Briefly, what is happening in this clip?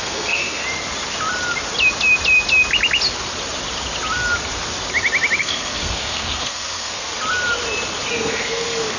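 Tropical forest birds calling over a steady hiss of water.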